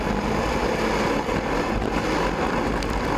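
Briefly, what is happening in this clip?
Sport modified dirt-track race car's engine heard from inside the cockpit, running at reduced pace under a caution, its pitch rising and falling gently over steady wind and chassis noise.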